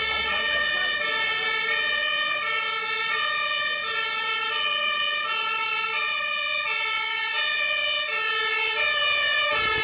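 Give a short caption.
Fire engine's two-tone siren (Martinshorn) sounding, its two notes alternating steadily.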